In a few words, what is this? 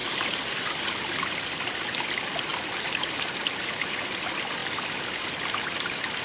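stream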